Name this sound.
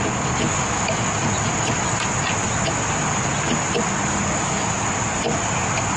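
knife whittling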